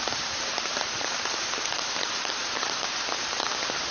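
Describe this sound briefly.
Steady rain falling through park trees onto leaves and grass: an even hiss with many sharp drop hits scattered through it.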